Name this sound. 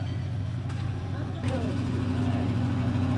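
truck engine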